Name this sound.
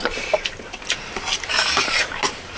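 spoon on plate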